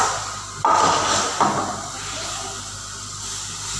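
Steel spoon stirring and scraping grated-carrot halwa around a nonstick frying pan, a few strokes in the first two seconds, the loudest about a second in. The halwa frying in ghee hisses faintly underneath.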